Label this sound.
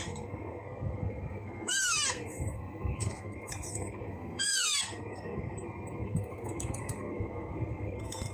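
parakeet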